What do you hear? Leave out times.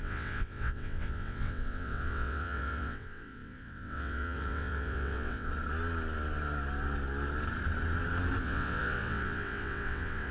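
125cc Rotax Max single-cylinder two-stroke kart engine heard onboard, revving up and down as the kart accelerates out of the pit lane and laps the circuit. The pitch climbs along the straights and falls off under braking into the corners.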